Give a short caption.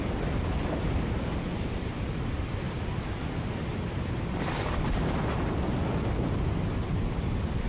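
Thunderstorm.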